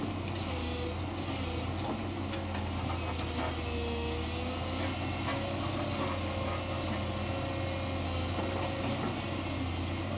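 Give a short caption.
Case CX240 excavator's diesel engine running steadily, with a wavering whine, as its hydraulic crusher jaws work concrete rubble; a few short sharp cracks.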